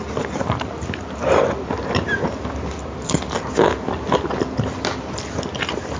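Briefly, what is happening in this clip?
Eating sounds: chewing and wet mouth clicks, with fingers mixing rice and dal on a steel plate.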